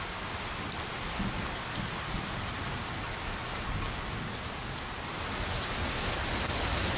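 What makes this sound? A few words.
rain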